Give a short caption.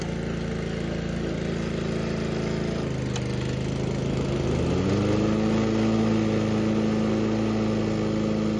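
A 1988 Toro 20622 mower's Suzuki engine runs steadily with the blade engaged, warming up before an oil change.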